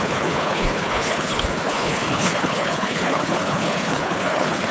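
Steady rushing of a small mountain stream's riffle, an even hiss of moving water, with a few faint ticks over it.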